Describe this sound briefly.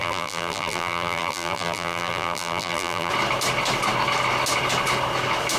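Workshop line-shaft belt drive running, with an electric motor driving shafting and flat belts to the machines. It makes a steady mechanical hum with frequent sharp clicks over it, starting abruptly at the outset.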